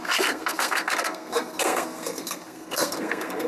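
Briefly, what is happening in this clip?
Scrap metal being unloaded by hand off a trailer: repeated clanks, clinks and rattles of metal pieces knocking together and hitting the trailer deck.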